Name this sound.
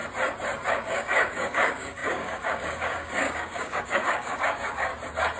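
chalk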